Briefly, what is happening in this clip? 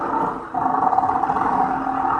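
A forklift's engine running under load while it carries a heavy steel plate, rising in three louder surges as it works.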